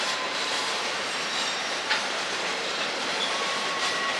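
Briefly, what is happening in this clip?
Norfolk Southern freight train boxcars and gondolas rolling past on the rails: a steady rush of wheels on track, with scattered sharp clicks and a few brief high squeals.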